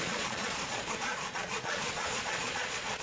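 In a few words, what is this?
saw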